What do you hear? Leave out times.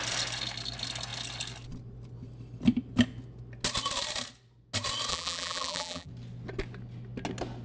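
Kitchen sounds of making coffee.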